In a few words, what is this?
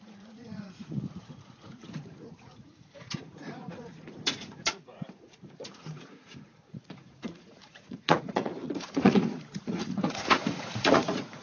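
voices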